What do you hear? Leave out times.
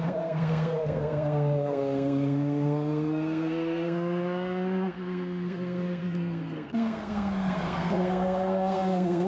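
Two-litre four-cylinder engine of a Dallara F301 Formula 3 single-seater at full race revs, its pitch repeatedly climbing and dipping as it accelerates and lifts. It is heard in several passes spliced together.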